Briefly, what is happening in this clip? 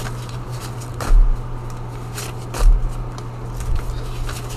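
Paper banknotes and a small paper envelope rustling and crinkling as bills are sorted and pushed into the envelope.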